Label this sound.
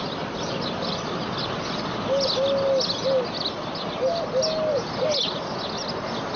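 birds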